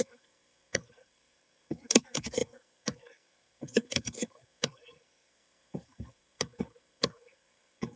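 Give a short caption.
Short runs of sharp clicks and taps from a computer mouse and keyboard being worked, in clusters of two to five with brief pauses between.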